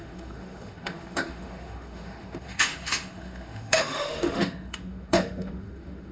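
Aluminium pressure cooker being handled and its lid put on and locked: scattered metal clinks, then a longer clattering scrape about halfway through and a last clink, over a low steady hum.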